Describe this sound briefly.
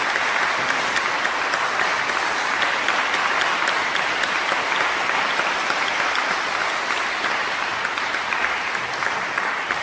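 Audience applauding steadily, many hands clapping at once.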